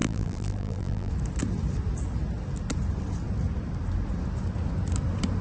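Coriander (cilantro) stems being pinched and pulled from the soil by hand: a handful of short, crisp snaps and leaf rustles, the loudest near the end, over a steady low rumble.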